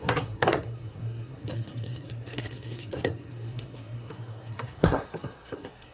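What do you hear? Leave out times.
Knocks, clicks and clatter of things being handled at an open freezer.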